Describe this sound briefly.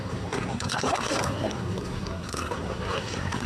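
Kayak paddle blades dipping into and pulling through river water in irregular strokes, with splashing and dripping between them.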